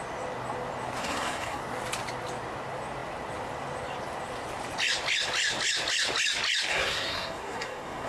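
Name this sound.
scrub-jay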